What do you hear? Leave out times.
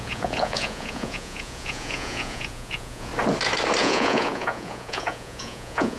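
A clock ticking at a steady even rate.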